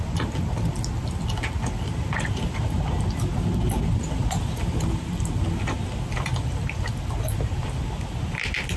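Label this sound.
crawfish shell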